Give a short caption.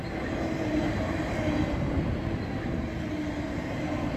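Loaded railroad flatcars rolling past close by: a steady rumble of steel wheels on rail with rapid clicking as the wheels pass over the rail joints.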